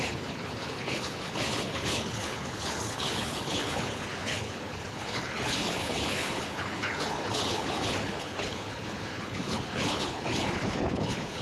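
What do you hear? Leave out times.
Freight train of tank wagons rolling past close by: a steady rumble of steel wheels on rail, with repeated clicks as the wheels cross rail joints.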